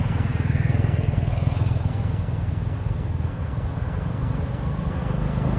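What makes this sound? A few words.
motorbike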